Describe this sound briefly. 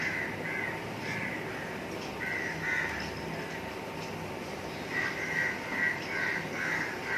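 Birds calling in clusters of short, repeated calls over a steady background hum.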